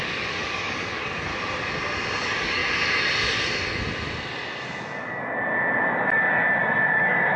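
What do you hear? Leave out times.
Twin turbofan engines of a Cessna UC-35D Citation Encore whining steadily at low thrust as the jet taxis.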